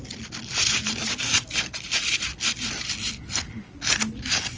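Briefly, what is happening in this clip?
Crinkling and crackling of plastic wrap and tissue paper as a homemade simple dimple fidget toy is squeezed and poked: many faint, irregular clicks.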